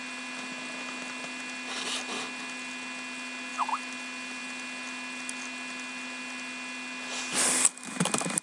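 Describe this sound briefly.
Steady low electrical hum.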